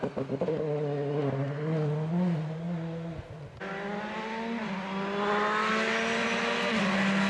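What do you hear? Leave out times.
Rally cars driven hard on a tarmac stage, their turbocharged four-cylinder engines revving up and falling back again and again through gear changes and corners. The note breaks off and jumps a few times, as one pass gives way to the next.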